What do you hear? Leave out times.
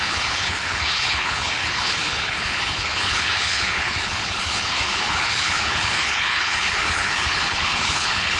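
Metre-gauge steam locomotive hauling a passenger train past, its exhaust chuffing over the steady rumble of the train on the rails.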